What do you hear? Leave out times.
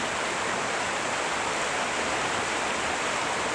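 Fast water rushing steadily over rocks in a mountain stream's rapids, a dense, even rush of water.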